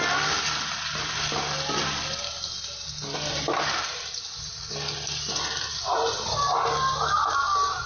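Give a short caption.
Diced potatoes sizzling in hot oil in a metal wok while a wooden spatula stirs and scrapes them across the pan in irregular strokes.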